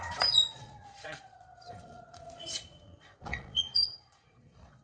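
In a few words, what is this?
dog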